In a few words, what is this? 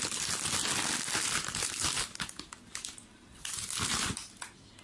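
chip bag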